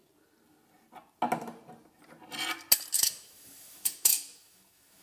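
Metal hand tools clinking and scraping on a tap connector and pipe fittings, with several sharp knocks and one very sharp click. It is the clatter of grips and a spanner working and being put down.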